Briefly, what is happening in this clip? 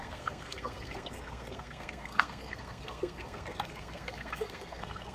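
Shallow rocky stream trickling, with small splashes and drips as squid are rinsed and cleaned by hand in the water.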